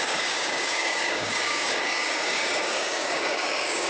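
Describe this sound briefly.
Gas torch flame running with a steady roar as it scorches the surface of a chainsaw-carved wooden bear, darkening the wood before painting.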